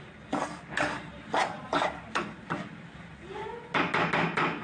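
Spatula scraping and knocking against a pan while stirring semolina roasting in ghee. There is a stroke about every half second, then a quick run of about five knocks near the end.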